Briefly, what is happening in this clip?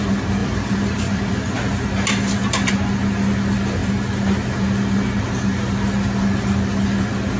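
Steady low mechanical hum of buffet restaurant equipment with a strong even tone.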